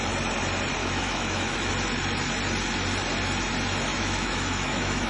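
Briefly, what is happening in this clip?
Diesel tractor engine running steadily under load while it drives a wheat thresher, an even low throb under a broad, steady threshing-machine noise.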